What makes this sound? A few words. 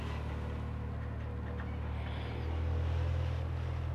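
motor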